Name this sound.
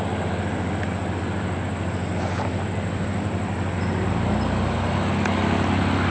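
airplane engine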